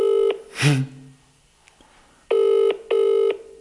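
British double-ring ringback tone from a mobile phone on loudspeaker: two short pulses, a gap, then two more, as an outgoing call rings unanswered. A short sharp noise about a second in is briefly louder than the ringing.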